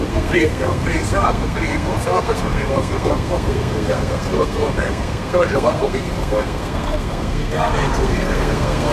venloer / simrockstr. - street sounds
sounds at the street corner